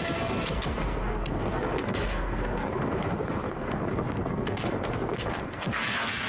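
Firecracker and pyrotechnic explosions: a run of sharp separate bangs, then a denser, louder crackling, hissing blast about five and a half seconds in.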